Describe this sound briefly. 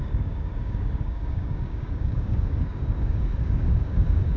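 Riding on a motorbike: wind buffeting the microphone over a dense low rumble, with a faint thin steady whine above it.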